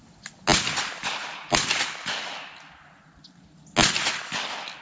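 Shotgun fired three times: two shots about a second apart, then a third about two seconds later, each followed by a rolling echo that dies away over about a second.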